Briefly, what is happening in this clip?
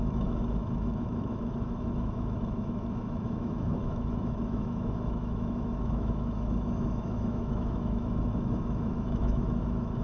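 Motorcycle engine running steadily with road noise during a ride, as picked up by the motorcycle's own dash cam.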